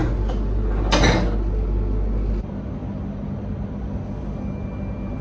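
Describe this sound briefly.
Steady low hum inside a Shinkansen car.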